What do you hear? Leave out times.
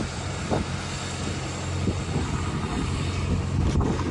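DJI Agras T40 agricultural drone's rotors humming steadily as it comes in to land.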